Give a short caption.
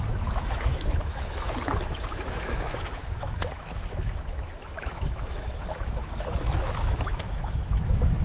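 Steady rush of a fast river's current over rocks, with wind buffeting the microphone as an uneven low rumble.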